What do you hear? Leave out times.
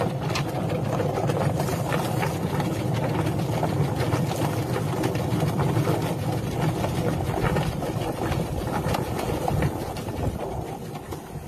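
Drum-style chicken plucker running, its spinning floor plate tumbling a scalded chicken against the rubber plucking fingers with a dense, rapid clatter as the feathers come off, while a hose sprays water into the drum.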